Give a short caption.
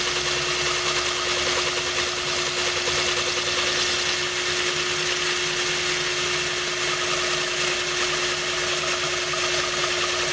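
Cordless drill running steadily with a tubular diamond bit grinding into a glass bottle, water trickling from a watering can onto the cut to cool it. A steady motor whine over a constant hiss of grinding glass and running water.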